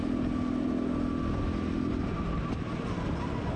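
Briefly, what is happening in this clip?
Go-kart engine heard from the driver's seat, running hard through a lap.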